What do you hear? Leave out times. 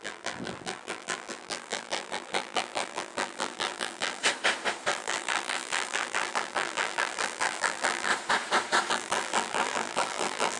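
LMS Black 5 4-6-0 steam locomotive 44767, a two-cylinder engine with Stephenson link valve gear, working hard up a 1 in 49 gradient.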